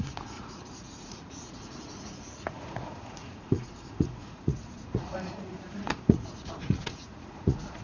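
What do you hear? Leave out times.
Marker pen drawing on a whiteboard.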